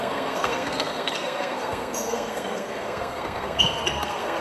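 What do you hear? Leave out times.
Basketball bouncing on a wooden gym floor, a few sharp thuds over the chatter of voices in a large sports hall.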